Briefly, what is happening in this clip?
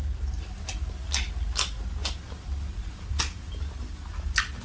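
Close-up eating sounds: fingers squishing rice into curry on a plate, and wet chewing. It comes as a string of irregular soft clicks and smacks.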